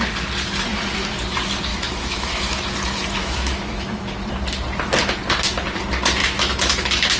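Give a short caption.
Thick plastic curing bag crinkling and crackling in quick irregular clicks as it is handled and brine is poured in over the brisket, with liquid splashing, over a steady low hum.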